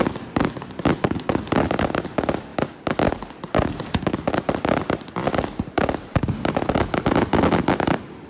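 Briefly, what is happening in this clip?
Fireworks display firing a rapid barrage of aerial shots alongside ground fountains.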